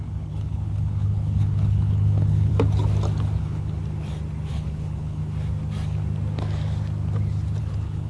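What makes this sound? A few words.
motor hum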